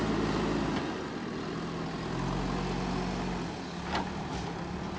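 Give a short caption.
JCB 3DX backhoe loader's diesel engine running.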